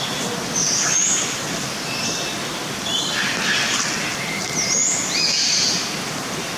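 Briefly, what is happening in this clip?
Outdoor tree-canopy ambience: many short, high bird chirps over a steady hiss.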